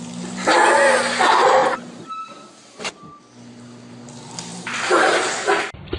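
Treadmill motor running with a steady low hum under the moving belt. Twice a person's voice breaks out loudly over it, and a short beep and a sharp click come in the middle.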